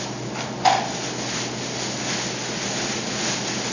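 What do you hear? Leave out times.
Large black plastic garbage bag rustling and crinkling as it is handled and tied.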